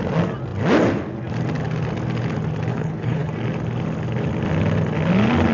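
A motor vehicle engine running, with a sharp rising rev about half a second in and a smaller rise in pitch near the end.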